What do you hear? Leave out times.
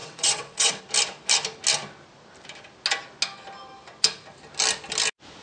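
Motorcycle front tire rubbing and scraping as it is rocked back and forth to squeeze the wheel into the forks.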